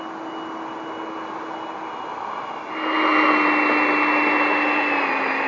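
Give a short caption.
90 mm electric ducted fan of a Freewing F-18 RC jet running at low power while it taxis on grass: a steady high whine over a rushing hiss.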